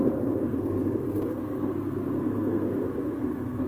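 A car driving at speed, heard from inside the cabin: a steady low rumble of engine and road noise.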